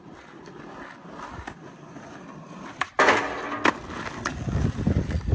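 Skateboard on a metal picnic bench: a couple of sharp clicks, then a sudden loud scraping grind along the bench seat for under a second, ending in a clack as the board comes off. After that the urethane wheels roll loudly on asphalt.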